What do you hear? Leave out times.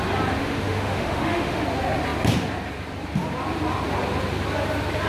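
Crowd of spectators talking continuously around a sand volleyball court.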